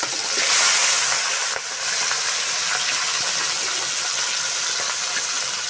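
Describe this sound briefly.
Whole round scad (galunggong) frying in hot oil in a wok.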